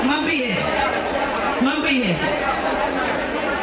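A congregation praying aloud all at once, many voices overlapping into a continuous babble in a large hall. One louder voice cries out above the rest twice.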